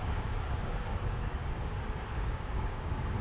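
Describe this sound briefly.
Wind rushing over the microphone of a camera on a road bike moving at speed, a loud steady low rumble.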